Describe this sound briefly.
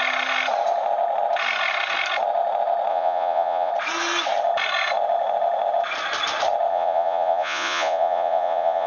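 Huina remote-controlled toy excavator working.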